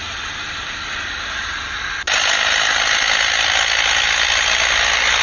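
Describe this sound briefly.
Farm tractor running under load while pulling a disc harrow through tilled soil: a steady, noisy din with a faint wavering engine hum beneath.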